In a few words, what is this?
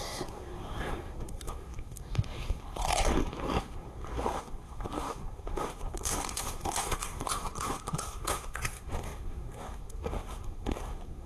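food crunching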